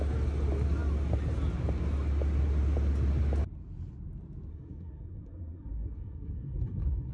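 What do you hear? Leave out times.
City street noise with wind buffeting the microphone, a heavy low rumble, and faint ticks of footsteps on the pavement.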